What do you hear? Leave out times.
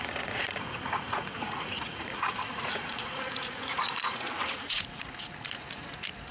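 Flies buzzing, with scattered sharp clicks and taps.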